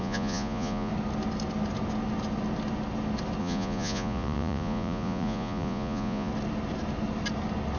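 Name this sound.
cordless drill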